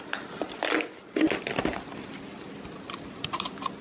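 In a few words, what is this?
plastic container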